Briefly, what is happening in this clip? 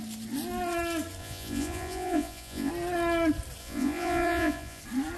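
Cattle bawling.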